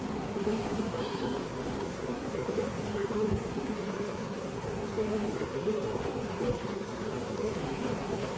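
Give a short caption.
Honeybee swarm humming steadily, a dense, even buzz from a mass of bees, with a few light taps here and there.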